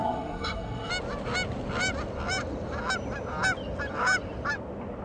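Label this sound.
bird flock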